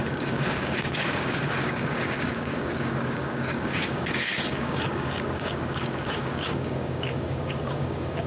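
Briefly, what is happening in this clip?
Feather double-edge safety razor scraping through lathered stubble on the neck.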